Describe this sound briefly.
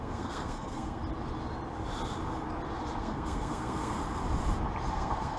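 Wind rumbling on the microphone over outdoor street noise.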